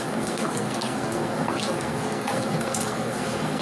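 Tomato juice poured steadily from a carton into a pot of simmering beans in sauce.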